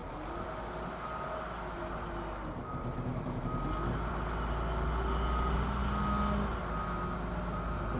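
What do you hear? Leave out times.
Rough-terrain crane's diesel engine revving up and down several times as the boom swings, with a steady series of short warning beeps at one pitch.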